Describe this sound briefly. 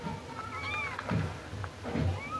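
Newborn kittens mewing faintly.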